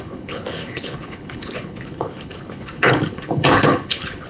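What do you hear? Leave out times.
Close mouth sounds of a person chewing and gnawing meat off a beef bone, with scattered small clicks and smacks.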